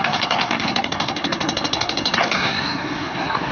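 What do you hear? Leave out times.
Hydraulic driving head on a crawler excavator's mast hammering rapidly and steadily as it drives a steel ground-screw pile into stony ground.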